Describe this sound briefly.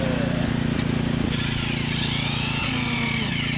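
Steady mechanical drone with an even low hum from machinery running at a concrete pour.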